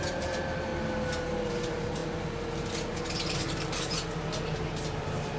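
A Scania E400 double-decker bus heard from inside the cabin while driving: a steady engine and drivetrain rumble with a thin whine that slowly falls in pitch, rising again near the end, over light rattling of the interior fittings.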